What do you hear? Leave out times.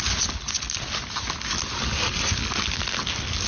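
Dry leaf litter and soil crackling and crunching as a hand grips a red onion's stem and pulls the bulb out of the ground, a run of irregular sharp crackles.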